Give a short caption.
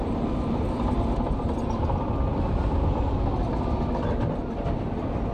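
Heavy diesel machinery running steadily, a dump truck tipping a load of rock and soil beside a crawler bulldozer.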